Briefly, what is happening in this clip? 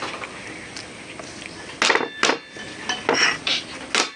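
Cleaver chopping garlic on a round wooden chopping board: a few sharp knocks.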